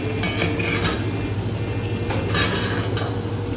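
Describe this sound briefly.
A wire skimmer and spoon clinking and scraping against stainless steel pans as boiled gnocchi are moved from the cooking water into the frying pan. There are a handful of short metallic clinks.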